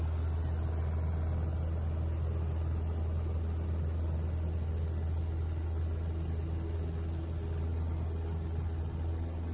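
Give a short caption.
Piper Warrior's four-cylinder Lycoming engine and propeller running steadily at full throttle for takeoff, heard inside the cabin.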